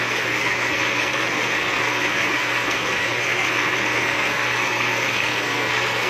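Metal lathe running steadily, spinning a cold-rolled steel axle bar in its chuck: an even motor-and-gear hum with a constant hiss.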